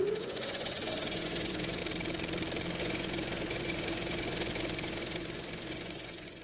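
A motor-driven machine spins up with a rising whine in the first second, then runs steadily with a hum and a fine rapid clatter, fading out near the end.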